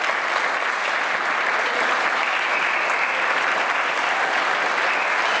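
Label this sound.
applause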